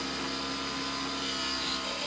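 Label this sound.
power tool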